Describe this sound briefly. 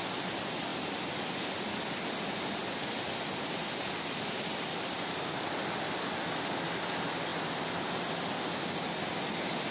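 Heavy rain pouring down in a steady, loud, unbroken hiss, with water running off the roof.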